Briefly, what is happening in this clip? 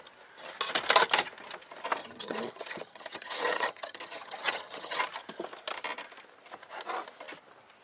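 Hands pulling and handling gauge wiring and a boost hose: irregular rustling, rubbing and light clicks.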